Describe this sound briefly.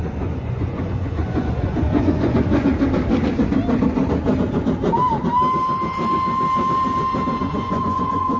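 Steam locomotive No. 461 passing close by with its coaches, a rapid beat of exhaust and wheels that grows louder as it nears.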